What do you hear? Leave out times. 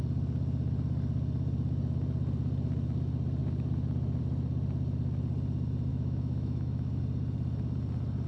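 Touring motorcycle's engine running steadily at an even cruising speed, with road and wind noise, heard from the rider's seat.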